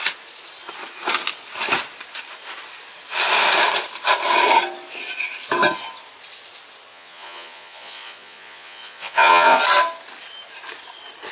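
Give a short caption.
Insects calling with one steady high-pitched tone throughout, under scattered knocks, clatters and short scrapes of objects being handled.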